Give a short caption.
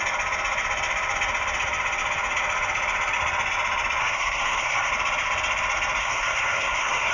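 DCC sound decoder in a model Class 26 diesel locomotive playing its engine sound through the model's small speaker.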